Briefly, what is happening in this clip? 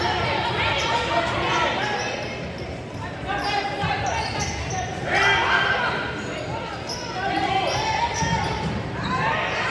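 Gym sound of a basketball game.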